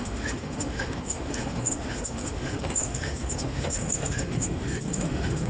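Old Wühlmaus potato harvester running: its moving chains, belts and pulleys squeak rapidly and irregularly, several high squeaks a second, over a low mechanical rumble.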